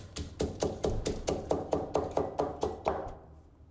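Granite pestle pounding dry-roasted dried chilies in a granite mortar, stone striking stone at about six strokes a second, crushing the chilies to flakes. The pounding stops about three seconds in.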